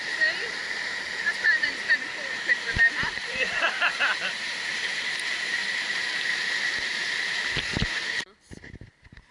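Man-made waterfall pouring down a wall into a pool, a steady heavy rush of falling water that cuts off abruptly about eight seconds in.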